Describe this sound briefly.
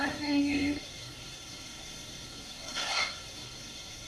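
Kitchen cookware handling: a pan, cooking utensils and plates knocking and clinking in scattered short bursts, over a low steady hum.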